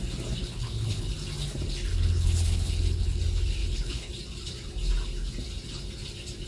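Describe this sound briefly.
Fire burning in a bowl with an irregular rushing noise, mixed with rustling and small clicks of handling around a foil tray.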